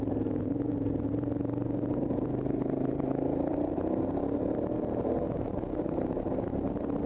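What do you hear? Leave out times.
Motorcycle engine running as the bike climbs a mountain road, its pitch rising and falling with throttle and gear changes, over steady rushing noise.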